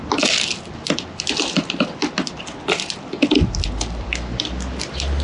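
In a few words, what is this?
sparrow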